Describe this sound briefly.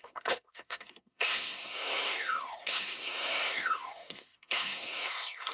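DeWalt 20-volt cordless drill driving screws into wood in short runs.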